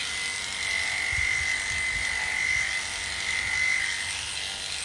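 Electric dog-grooming clippers running as they cut up through the coat of a dog's hind leg, a steady high hum that fades about four seconds in. A few low thuds of handling come in under it.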